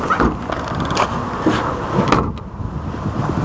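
A few light knocks, then one louder thump about two seconds in: the trunk lid of a 2005 Ford Taurus being shut.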